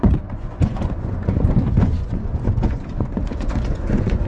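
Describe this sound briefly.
Irregular knocking and clattering of Plexiglas roof panels and wooden roof frame being handled and taken down, over a low rumble.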